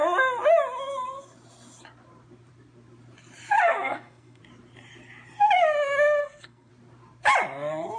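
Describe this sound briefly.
Schnauzer singing: six high-pitched whining, howl-like calls and yips with pauses between them, the longer ones wavering and several sliding steeply down in pitch.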